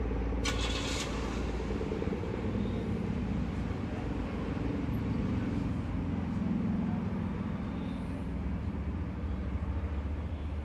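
Steady low rumble of a motor vehicle engine running nearby, its pitch shifting a little midway, with a short hiss about half a second in.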